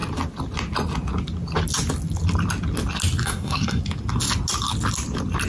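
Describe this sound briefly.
Close-up chewing of shrimp and catfish, with many small wet clicks and a few louder crunches.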